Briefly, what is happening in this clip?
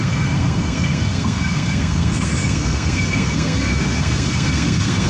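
Steady low outdoor rumble, like distant traffic or wind on the microphone.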